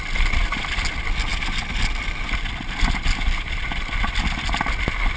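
Mountain bike riding fast downhill on a dirt singletrack: wind rumbling on the camera microphone, with tyres rolling over dirt and many small rattles and clicks from the bike over bumps.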